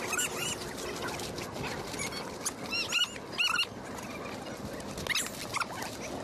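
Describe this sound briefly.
Short high-pitched animal calls, each rising and falling, in quick clusters of two or three a few times through the stretch, over steady outdoor background noise.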